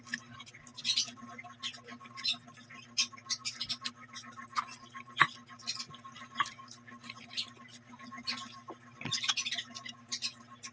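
Close eating sounds: a person chewing and smacking wet mouthfuls of rice and chicken eaten by hand, heard as many short, irregular clicks. A faint steady hum lies under them.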